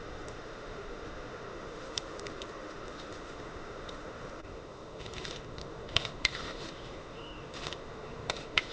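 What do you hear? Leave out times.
Food frying in hot oil.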